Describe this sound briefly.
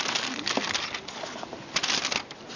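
Irregular bursts of crinkling and scraping as fried hotteok are handled with tongs and pushed into paper cups, over oil sizzling on the griddle.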